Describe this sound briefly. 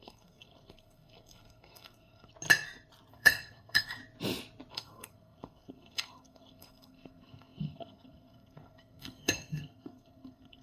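A person eating close to the microphone: chewing, with a metal fork and spoon clinking and scraping on a plate.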